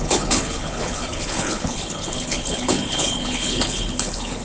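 A steel ladle stirring and lifting through thick, simmering curry gravy in a kadai, a soft wet sloshing, with a few light clicks of the ladle against the pan.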